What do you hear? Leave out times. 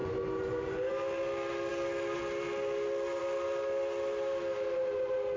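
Steam locomotive's chime whistle blowing one long blast, several notes sounding together as a chord.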